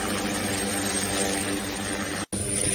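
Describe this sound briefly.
Air ambulance helicopter running on the ground with its rotors turning: a steady turbine and rotor drone over a low rumble.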